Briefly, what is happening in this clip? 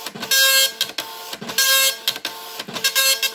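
Epson dot-matrix printer printing a picture in graphics mode.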